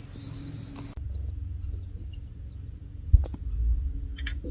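Small birds chirping faintly outdoors: a falling chirp and a quick run of four short notes at the start, then scattered chirps. A low rumble comes in about a second in, and there is a single thump about three and a half seconds in.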